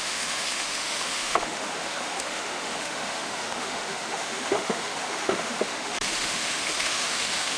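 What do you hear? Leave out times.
Steady rushing noise of running water.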